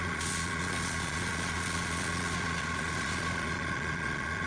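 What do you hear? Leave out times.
Air compressor running steadily, with short sharp hisses of compressed air at irregular intervals as air is fed to a Strandbeest in place of wind.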